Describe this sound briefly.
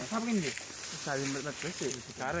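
People's voices talking in short phrases.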